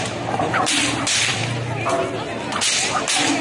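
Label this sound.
whip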